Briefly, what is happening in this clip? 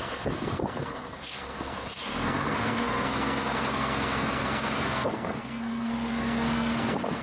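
Mack E7 12-litre inline-six turbo diesel of a Mack CV713 dump truck running, its engine note shifting up and down several times, with rattles and knocks throughout.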